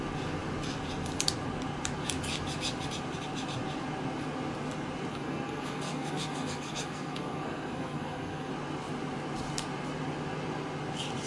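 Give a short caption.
Felt-tip marker scratching across origami paper as stripes are drawn on it: short bursts of quick strokes with pauses between them, over a steady low hum.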